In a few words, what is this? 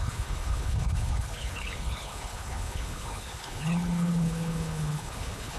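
animal call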